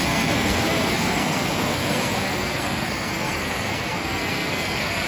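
Steady rush of surf washing up a sandy beach, with wind rumbling on the microphone.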